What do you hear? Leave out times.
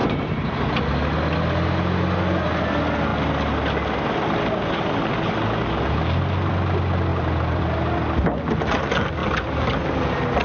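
Liebherr L566 wheel loader's diesel engine working.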